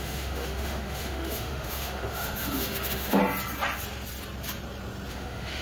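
Kitchen work noise: a steady low rumble under the rubbing and handling of flatbread dough in dry flour. Two short, sharp knocks come about three and a half seconds in.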